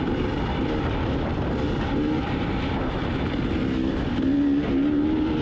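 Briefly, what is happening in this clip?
KTM 300 two-stroke dirt bike engine running under throttle, its pitch wavering up and down.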